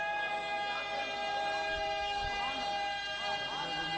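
A man's voice through the PA holding one long, steady high note, with a few other voices calling faintly beneath it.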